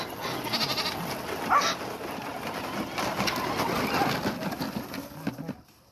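Wheels of a child's battery-powered ride-on motorcycle rolling and crunching over gravel, easing off near the end as it stops. A short rising animal call comes about one and a half seconds in.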